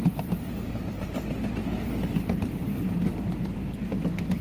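Miniature park train running along its track, heard from on board: a steady low rumble of the cars with scattered light clicks from the wheels.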